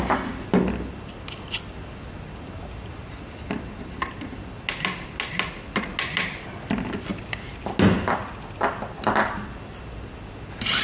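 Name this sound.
RC car motor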